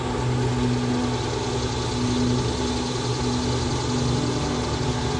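Steady low mechanical hum of a running motor, holding an even level throughout.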